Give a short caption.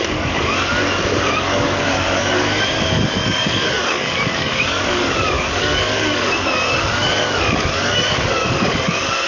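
Brush cutter's small petrol engine running, driving a home-made rotary weeding disc through weeds and mud between rice rows.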